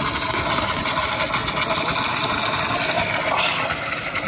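Water gushing from a hose into a stock tub, with a skid steer's engine running steadily underneath.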